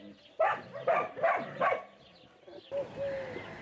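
Puppies yapping: a quick run of four short, high barks about a second in, then a few soft whining calls near the end.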